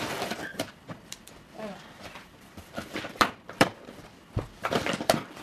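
Packaging being handled: rustling of plastic and cardboard, with a run of sharp clicks and knocks in the middle.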